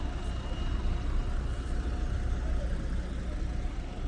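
City bus engine idling, a steady low rumble, with street traffic noise around it.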